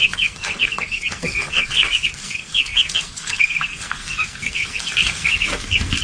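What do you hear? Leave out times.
A brood of ten-day-old broiler chicks peeping continuously, many short high chirps overlapping.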